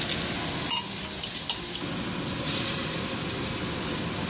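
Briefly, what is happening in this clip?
Spices, ginger and garlic sizzling in hot oil in an aluminium pressure cooker, with a steel ladle stirring and a thick batter poured in, over a steady rushing noise.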